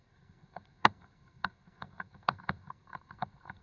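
Phillips screwdriver working the screws of a laptop's plastic bottom cover: a run of small, irregular clicks and ticks, with a sharper click about a second in.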